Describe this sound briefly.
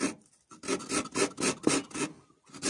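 Half a coconut scraped against the serrated metal blade of a hand coconut grater.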